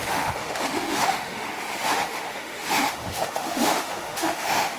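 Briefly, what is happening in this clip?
Repeated splashing as bamboo polo fish traps are plunged again and again into shallow water by people wading.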